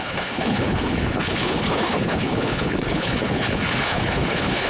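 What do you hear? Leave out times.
Steady running noise of a passenger train heard from an open coach doorway, with wheels rumbling on the track and wind on the microphone.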